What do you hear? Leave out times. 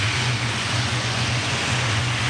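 Several P-51 Mustangs' Packard Merlin V-12 engines running at low power as the fighters taxi, a steady low drone with propeller noise.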